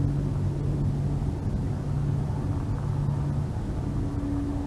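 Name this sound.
engine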